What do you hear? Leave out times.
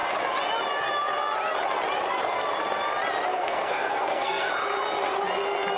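A stadium crowd cheering: many voices shouting and chanting together, steady and loud, with held tones running through it. This is the baseball cheering section in the stands.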